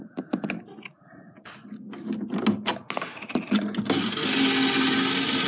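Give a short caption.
Toy mini claw machine: a few light clicks and knocks from the claw and controls.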